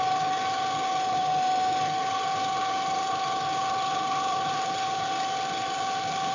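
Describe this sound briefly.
Electric potter's wheel motor whining at a steady pitch as the wheel spins.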